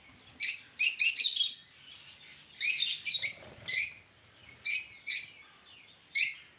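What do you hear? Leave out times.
Birds chirping: short, high chirps coming in quick clusters.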